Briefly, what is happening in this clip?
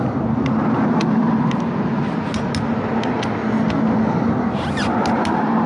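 Metal tools clicking and scraping on a cylinder head as valve springs are pressed down and the valve keepers fitted, with several sharper metallic clicks, over a steady low background hum.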